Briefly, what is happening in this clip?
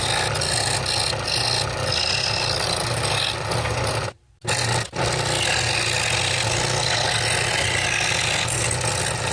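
Scroll saw running and cutting through thin wood: a steady hum and rasp from the reciprocating blade, breaking off briefly a few times.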